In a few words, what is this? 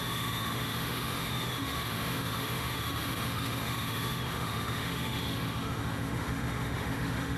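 diesel engine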